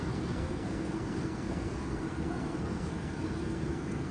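PCC streetcar running along the track, heard from inside the car: a steady low rumble of wheels and running gear with a steady hum.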